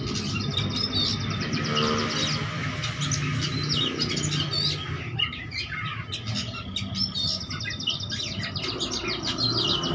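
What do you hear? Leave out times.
Oriental magpie-robin singing almost without pause in rapid, varied phrases and trills, full of mimicked notes.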